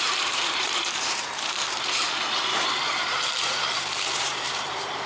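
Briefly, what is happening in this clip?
Tamiya Tundra RC scale truck crawling over loose gravel and dirt: its small electric motor and gears run steadily under a crunch of stones, with frequent sharp clicks and ticks of pebbles.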